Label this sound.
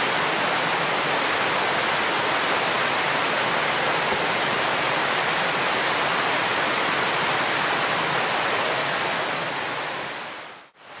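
rain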